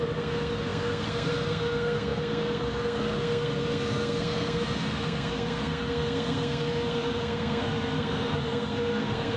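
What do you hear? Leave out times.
Sukhoi Superjet 100's twin PowerJet SaM146 turbofans running at taxi power, a steady jet whine with a constant hum-like tone.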